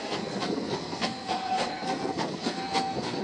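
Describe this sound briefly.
Narrow-gauge Mh.1 steam locomotive working hard at the head of the train, heard from a carriage window.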